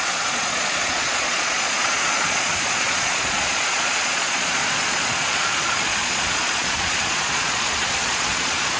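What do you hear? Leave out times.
Saruo Falls, a two-tier waterfall, rushing steadily with an even hiss of falling water.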